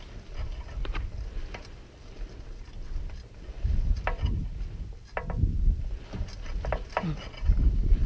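Skis and poles on steep, firm snow: sharp scrapes and clicks about once a second as a skier makes tight jump turns, over a low rumble of wind on the microphone.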